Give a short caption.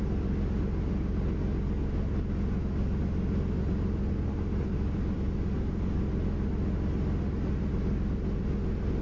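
Fishing vessel's engine running with a steady low drone that does not change.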